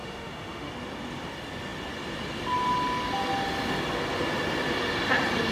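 Class 390 Pendolino electric train arriving along the platform, its rumble and steady whine growing louder as it draws near and runs past. A brief falling two-note tone sounds about two and a half seconds in.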